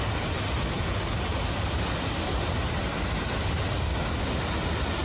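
Waterfall pouring over a rock ledge into a pool: a steady rush of falling water, heaviest in the low rumble.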